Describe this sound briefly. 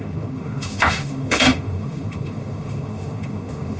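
Sporadic light wooden knocks and clicks as sushi pieces and utensils are set down on a wooden serving boat and cutting board.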